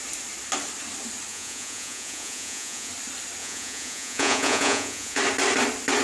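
Grated bottle gourd and prawns sizzling steadily in a kadai over a high flame. About four and a half seconds in comes a quick run of sharp knocks, the wooden spatula being tapped against the pan.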